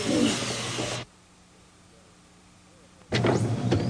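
Room noise with faint voices that cuts off abruptly about a second in, leaving about two seconds of near silence with only a faint steady hum, before room noise and a spoken "OK?" return near the end.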